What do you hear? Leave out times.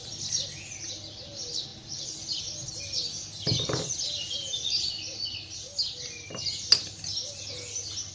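Many small birds chirping and twittering without pause, with a few short knocks of handling at the bowl.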